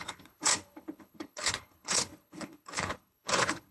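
Vintage Fisher-Price 'Count Your Chickens' counting toy clicking as its plastic number buttons are pressed: a run of sharp clicks, about two a second.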